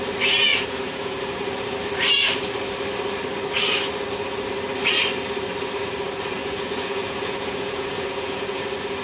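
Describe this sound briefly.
A young tabby cat giving short, high-pitched meows.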